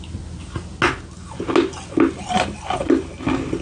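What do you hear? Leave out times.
Close-up crunching and chewing of dry baked edible clay.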